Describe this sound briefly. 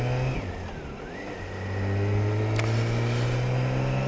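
BMW K1600's inline six-cylinder engine idling.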